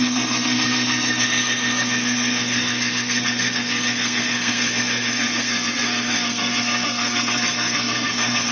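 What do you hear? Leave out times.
Electric drill boring into a white plastic chair leg, its motor running steadily.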